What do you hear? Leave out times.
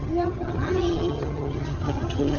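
Background chatter of children's and adults' voices with no clear words, fairly quiet.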